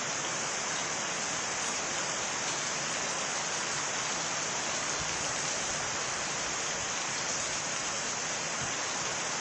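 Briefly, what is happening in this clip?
Steady rain falling, an even, unbroken hiss of rain on the ground and surfaces.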